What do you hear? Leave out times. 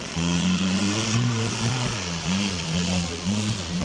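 Off-road vehicle's engine revving up and down over and over as it works through the course.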